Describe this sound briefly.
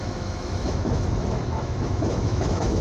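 A passenger train running along the rails, heard from inside the carriage: a steady low rumble of wheels on track.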